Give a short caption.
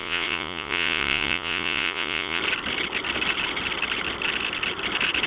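Steady riding noise of a bicycle rolling over a concrete path, picked up by an action camera mounted on the bike: tyre and wind noise, a dense even rush with no pauses.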